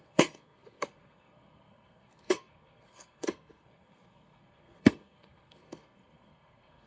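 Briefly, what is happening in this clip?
Plastic VHS clamshell case being handled and opened: irregular sharp clicks and taps as the case and cassette are moved.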